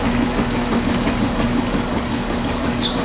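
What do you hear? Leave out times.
Small electric motor of a miniature model concrete mixer running steadily, a constant even hum.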